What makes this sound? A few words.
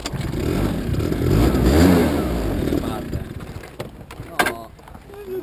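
vehicle engine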